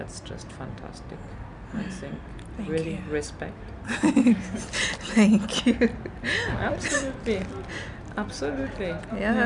Makokoba, Bulawayo, Zimbabwe - Thembele and Juliette, two young filmmakers talk their dreams….
We made this recording in a sculptor’s studio at the far end of NGZ’s big courtyard, sitting between large metal bits of sculptures… Thembele Thlajayo and Juliette Makara are two young filmmakers trained at Ibhayisikopo Film Academy by Priscilla Sithole. Here they talk about their new perspectives on life after the training and the dreams they are pursuing now as filmmakers…
The full interview with Thembele and Juliette is archived here: